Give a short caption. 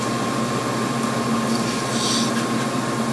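Steady low electrical hum with an even hiss underneath.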